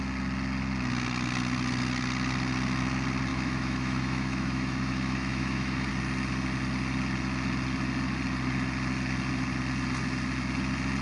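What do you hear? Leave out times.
Yanmar YM3000 tractor's three-cylinder 3T84 diesel running steadily under load while driving a round baler.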